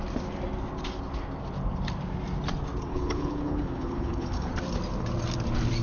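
Climbing gear on a harness (carabiners and cams) jingling and clinking with the climber's movements while scrambling over granite boulders, with scuffs of hands and shoes on the rock. A low rumble of handling noise swells about two-thirds of the way in.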